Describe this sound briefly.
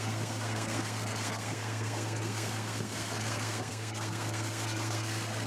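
Motorboat engine running at a steady, unchanging pitch while the small open boat cruises, with water rushing along the hull and wind buffeting the microphone.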